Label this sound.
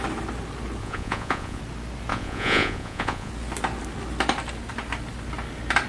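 canvas handling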